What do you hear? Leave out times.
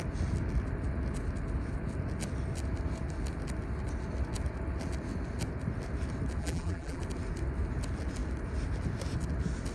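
Steady low rumble with a faint constant hum from a large car ferry's machinery carrying across the harbour water.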